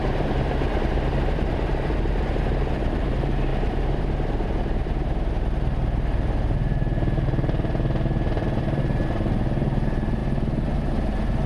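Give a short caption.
Écureuil helicopter in flight, heard from inside the cockpit: a steady low drone of rotor and engine with a thin, high turbine whine above it.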